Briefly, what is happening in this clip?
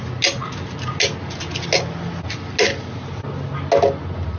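Tools and small plastic tool cases being set down one at a time on the rubber-matted shelves of a sheet-metal tool cabinet: about a dozen separate light clicks and knocks, some in quick pairs, with quiet gaps between.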